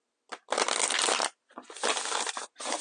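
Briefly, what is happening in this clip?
Oracle cards being riffle shuffled: three fluttering bursts of card edges flicking past each other.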